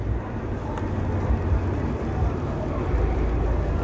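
Low, steady rumble with faint hiss, at a moderate level: background noise with no distinct events.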